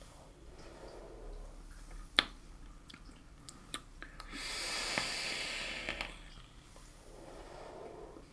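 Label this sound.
vape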